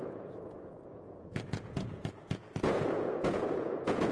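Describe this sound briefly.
Vanguard 'Flame Filled' consumer firework firing in waves.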